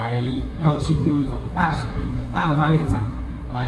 Taipei, Taiwan - Anti-Nuclear Power
Different social movement groups speech, Anti-Nuclear Power, Zoom H4n+ Soundman OKM II
中正區 (Zhongzheng), 台北市 (Taipei City), 中華民國, 26 May 2013